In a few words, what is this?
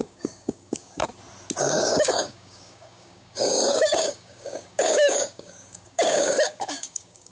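cough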